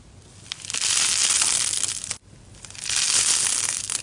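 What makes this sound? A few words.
slime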